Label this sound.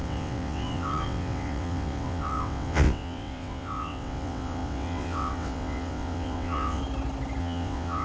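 car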